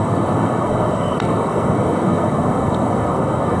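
A single sharp click of a putter striking a golf ball, about one and a half seconds in, over a steady outdoor background.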